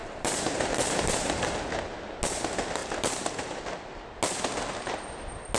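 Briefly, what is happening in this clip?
A 36-shot firework cake firing shot after shot.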